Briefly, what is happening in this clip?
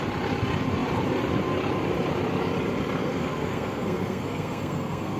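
Passenger train rumbling along the rails as it moves away, the sound slowly fading.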